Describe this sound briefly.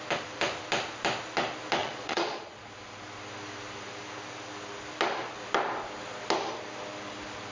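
Hammer tapping a round wooden knot plug down into its recess in a plank. Three sharp knocks come first.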